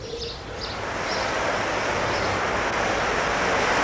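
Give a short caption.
Small birds chirping and a pigeon cooing.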